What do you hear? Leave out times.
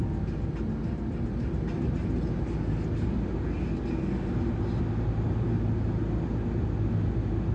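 Steady low rumble of a vehicle in motion.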